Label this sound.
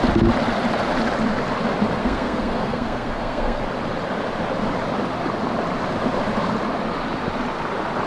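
stream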